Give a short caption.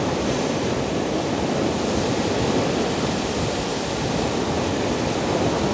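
Rough sea waves breaking over and around rocks, a continuous rushing wash of surf.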